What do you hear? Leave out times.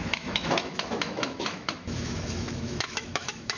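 Diced vegetables sizzling as they are stir-fried in a pan.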